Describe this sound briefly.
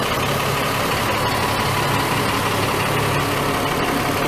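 Caterpillar 3126 inline-six turbo diesel of a Sterling LT7501 dump truck idling steadily, with no revving.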